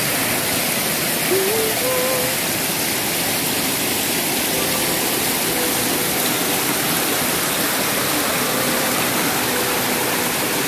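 Steady rushing of flowing water, an even hiss at a constant level. Faint distant voices can be heard under it.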